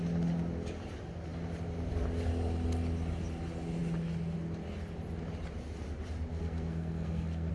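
A motor running steadily with a low hum that swells and eases a little.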